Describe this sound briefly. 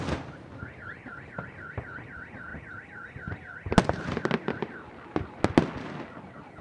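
Aerial fireworks shells bursting in a rapid, irregular series of sharp bangs. In several stretches a car alarm sounds a fast, high, pulsing beep.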